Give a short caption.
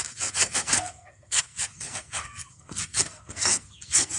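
A cloth rubbing and wiping an iron adze head in runs of quick strokes with short pauses between, cleaning off the black residue left by electrolytic rust removal.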